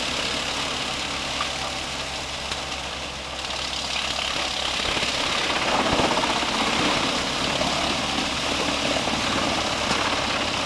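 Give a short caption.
Diesel-driven Musmax wood chipper running under load, chipping brush and branches: a loud, continuous grinding of engine and cutting.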